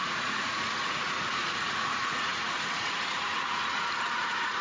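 Sound decoder in a Dapol N scale Class 50 model diesel locomotive playing a recorded diesel engine sound through its tiny speaker. It runs steady and thin, with a hissy, tinny edge.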